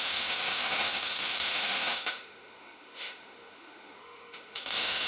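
Electric arc welding on steel: the arc's steady crackling hiss runs for about two and a half seconds and stops, a brief burst follows about a second later, and welding starts again near the end.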